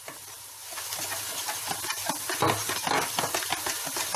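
Gram-flour and yogurt batter being stirred in a stainless-steel bowl: soft wet scraping and patting that starts about a second in, with two louder knocks against the bowl a little past halfway.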